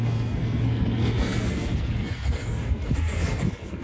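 A motor vehicle running, heard as a steady low drone with a few faint knocks.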